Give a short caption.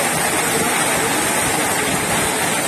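Heavy rain pouring down steadily, a dense, even hiss that holds the same level throughout.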